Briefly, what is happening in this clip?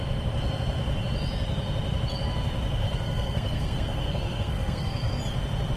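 Yamaha R15 motorcycle under way. Steady wind and road rumble on the rider's camera mic covers the engine, with a thin, steady high whine throughout.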